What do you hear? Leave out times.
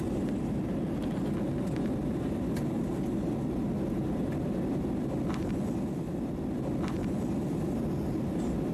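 Steady cabin noise of an Airbus A320-family airliner climbing after takeoff: a low roar of the jet engines and rushing air, with a few faint ticks.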